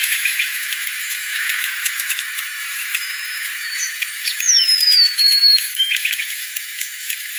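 Small wild birds calling: one clear whistled note that slides down and then levels off, about four and a half seconds in, with a few short high chips around it. Scattered light clicks and ticks run underneath.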